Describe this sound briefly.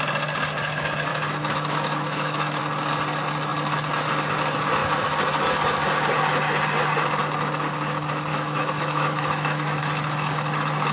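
Electric meat grinder running with a steady motor hum while grinding potato chips, a dense dry rasping, crunching noise.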